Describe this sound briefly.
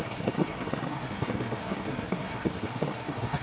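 Steady road and engine noise of a moving vehicle, picked up by a dashcam, with many small knocks and rattles.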